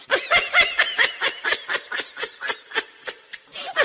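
High-pitched laughter: a fast run of short giggling notes, about five a second, loudest in the first second.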